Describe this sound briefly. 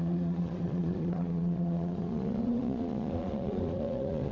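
Several supercar engines idling and revving together, their overlapping engine notes rising and falling.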